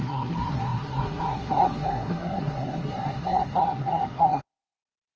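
Glider's audio variometer beeping rapidly, its pitch rising, falling and rising again as the climb rate changes while circling in a thermal; a beeping tone of this kind signals lift. Steady cockpit air noise runs underneath, and everything cuts off suddenly about a second before the end.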